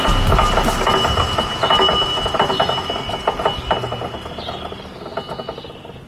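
Homemade lathe spindle running on tapered roller bearings, turned by a V-belt pulley, with rapid, irregular ticking over a steady high whine. The sound dies away toward the end.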